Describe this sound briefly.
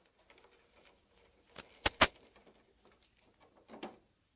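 Clicks, knocks and light scraping as the rear connector panels of an HP Designjet 1050C plotter are worked loose and lifted off.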